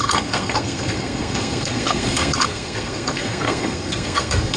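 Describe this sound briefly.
Irregular light metal clicks and ticks from a special hand tool being turned on a Honda GX35 engine's cylinder head, easing a new rocker arm into place a little at a time.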